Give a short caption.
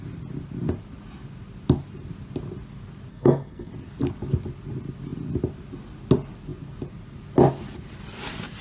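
Steel toggle clamp worked by hand: sharp metal clicks and clacks from its handle and linkage as the clamp is cycled.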